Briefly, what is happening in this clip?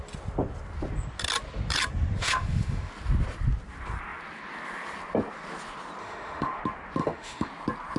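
Steel brick trowel working mortar: scraping and spreading it on bricks.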